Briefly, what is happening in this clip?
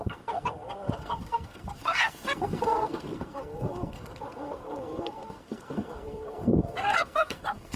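Chickens clucking and squawking throughout, the alarm calls of birds being caught while a white rooster is held in a long-handled net.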